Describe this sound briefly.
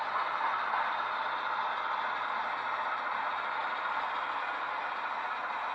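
Sound-equipped model diesel locomotive running past at a steady speed, its MS sound decoder playing a diesel running sound with a steady mechanical clatter.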